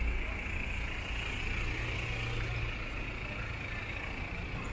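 Street traffic, with a large vehicle's engine running close by as a steady low hum.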